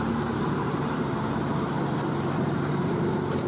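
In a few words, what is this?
truck engine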